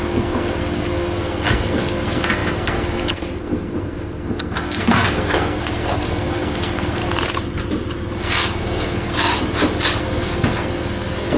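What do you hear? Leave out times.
Kitchen clatter from breakfast being made at the counter: dishes and utensils knocking and clinking, with the odd cupboard or drawer sound, over a steady faint hum.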